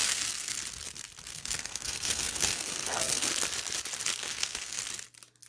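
Wrapping crinkling and rustling as it is pulled off a handmade novelty soap. It runs steadily, then stops about five seconds in.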